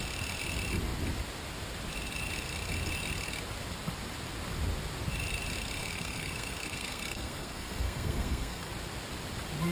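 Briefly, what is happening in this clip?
Fly reel's click drag buzzing in about ten short bursts as line runs through it while a hooked fish is fought on a fly rod, over a steady low rumble of wind on the microphone.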